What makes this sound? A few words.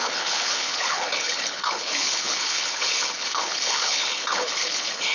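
wok frying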